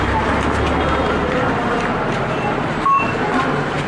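Outdoor street ambience: a steady background hiss with indistinct voices. About three seconds in, a short, sharp beep-like tone stands out above it.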